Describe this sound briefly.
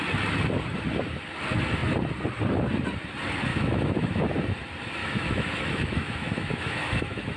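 Wind buffeting and rushing over the microphone of a moving bike, with cars and trucks passing on the road.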